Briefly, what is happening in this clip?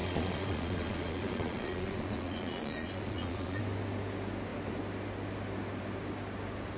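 E3 series Shinkansen train rolling slowly alongside the platform as it pulls in to stop, with a steady low hum and faint whining tones.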